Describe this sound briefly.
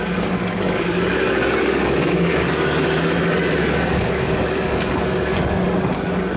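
Ute engine running as the vehicle drives, with a steady engine note over road noise.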